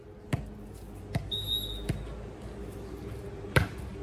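A volleyball being struck four times in quick play, each a sharp slap, with the last and loudest hit near the end.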